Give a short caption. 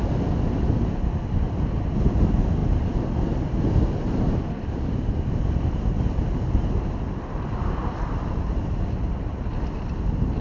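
Wind buffeting the microphone of a camera mounted on a moving bicycle.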